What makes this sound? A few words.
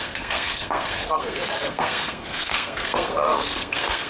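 hand saw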